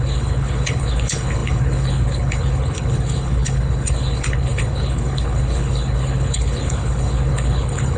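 A cat eating shredded chicken from a plate: scattered faint chewing clicks and smacks, with one sharper click about a second in, over a steady low hum.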